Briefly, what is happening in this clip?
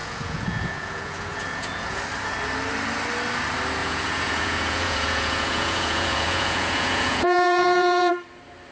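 Diesel multiple unit pulling away from the halt, its engine climbing in pitch.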